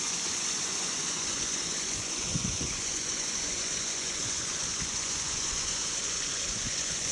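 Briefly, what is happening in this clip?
Small snowmelt brook running steadily through an ice-edged channel, a continuous babbling rush of water. Low rumbles come and go under it several times.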